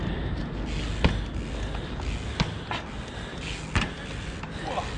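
Outdoor street background noise, a steady low rumble, with about five sharp clicks and knocks scattered through it.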